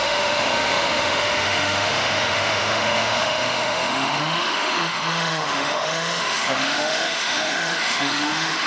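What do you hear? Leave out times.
Diesel pickup truck engines revving hard and repeatedly during burnouts, over the steady rushing hiss of spinning tyres on pavement.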